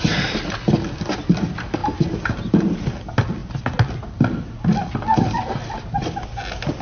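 Irregular clopping steps and knocks on hard ground, a few tenths of a second apart.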